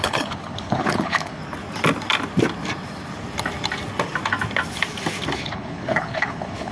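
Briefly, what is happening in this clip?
Metal hand tools clinking and clicking at irregular moments: a box wrench working the body bolts of a scooter, and sockets and bits handled in a plastic tool case.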